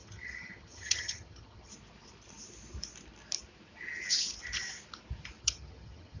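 A folded A4 paper sheet being cut in half: several short, crisp bursts of paper noise with light clicks, about a second in and again twice between four and five seconds.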